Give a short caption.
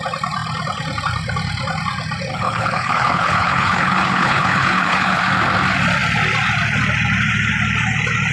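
Belarus tractor's diesel engine running.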